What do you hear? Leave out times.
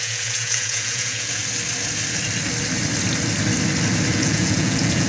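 Steak sizzling in a frying pan.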